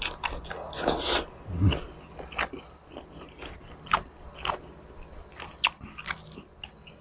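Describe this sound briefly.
A person chewing and smacking on soft braised milkfish eaten by hand, with many short wet mouth clicks scattered throughout.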